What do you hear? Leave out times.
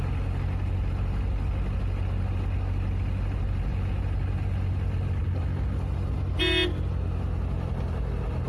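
Car engine running steadily in fifth gear, heard from inside the cabin.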